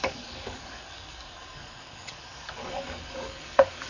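Food frying in oil in an aluminium pot, sizzling softly while a wooden spoon stirs and scrapes through it. A few sharp knocks of the spoon on the pot, the loudest near the end.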